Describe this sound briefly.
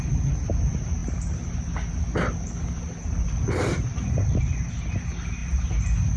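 Outdoor ambience under a building thunderstorm.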